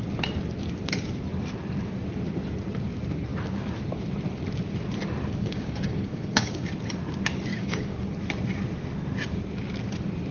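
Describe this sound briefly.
Metal tongs clinking and scraping against a metal pot at irregular intervals while ribs are turned in liquid at a rolling boil, over a steady low bubbling of the boil.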